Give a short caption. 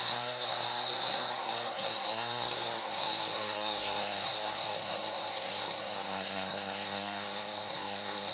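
Stihl MS 381 two-stroke chainsaw ripping lengthwise along a large red meranti log.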